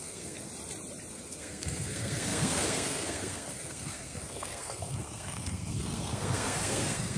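Shallow sea waves washing around the shore, with wind buffeting the microphone in low rumbling gusts.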